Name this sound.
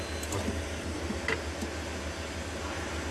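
hum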